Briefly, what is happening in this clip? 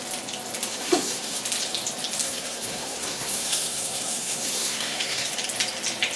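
Breaded stuffed chicken breast searing in oil in a nonstick frying pan: a steady sizzle with scattered pops and crackles, over a faint steady hum.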